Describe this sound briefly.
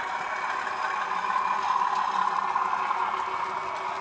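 Model Class 37 diesel locomotive 37418 running along the layout track and hauling coaches.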